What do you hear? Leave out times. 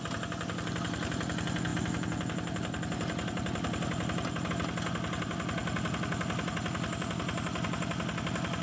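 Yanmar single-cylinder diesel engine of a two-wheel hand tractor running steadily with a fast chugging beat while pulling a moldboard plough through wet paddy mud.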